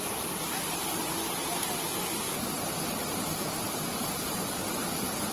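Steady rush of creek water tumbling over rocks in small cascades.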